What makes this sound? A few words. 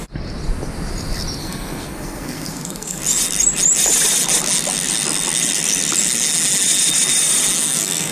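insects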